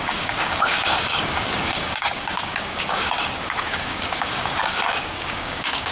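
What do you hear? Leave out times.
Chopsticks and dishes clicking and knocking.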